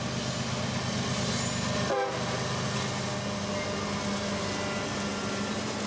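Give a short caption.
A CSX manifest freight train's diesel-electric locomotives running, growing louder as they approach and pass.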